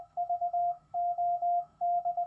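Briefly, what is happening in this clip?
Morse code (CW) sidetone from an Icom IC-705 transceiver's monitor: a steady tone of about 700 Hz keyed on and off in dots and dashes by the radio's internal keyer, sent remotely from FLDigi over Wi-Fi. It is the sign that remote CW keying is working.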